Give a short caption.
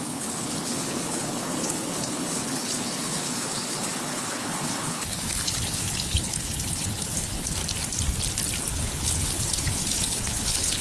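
Garden hose spray nozzle watering potted plants: a steady hiss of spray.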